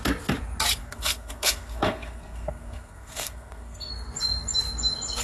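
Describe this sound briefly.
Steel tuck pointer scraping mortar off a trowel and pressing it into brick head joints: scattered scrapes and sharp clicks.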